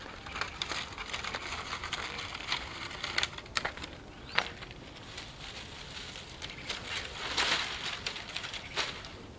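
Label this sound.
campfire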